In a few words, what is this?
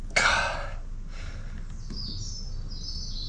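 piston ring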